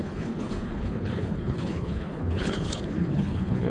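Steady low outdoor rumble, with no distinct knocks or splashes standing out.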